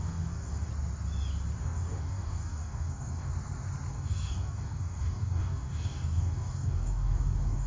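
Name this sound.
insects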